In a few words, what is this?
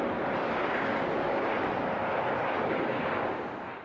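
jet engine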